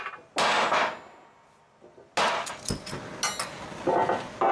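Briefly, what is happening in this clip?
A sledgehammer strikes a steel part on a steel welding table.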